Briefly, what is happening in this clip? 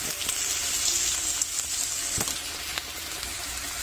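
Pork, garlic and onion sautéing in hot oil: a steady frying sizzle, with a spatula stirring and clicking against the pan.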